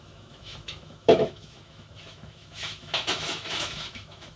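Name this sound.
kitchen clatter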